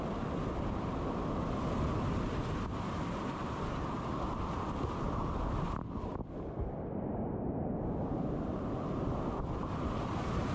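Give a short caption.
Whitewater rapids rushing loudly all around a kayak running through them, with water splashing over the boat and the camera.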